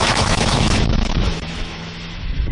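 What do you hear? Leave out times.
Turbo-diesel truck engine running hard at full throttle, loud and rough, with wind buffeting the microphone.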